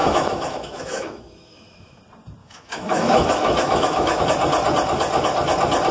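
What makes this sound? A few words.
engine starter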